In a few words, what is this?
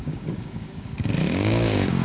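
motorcycle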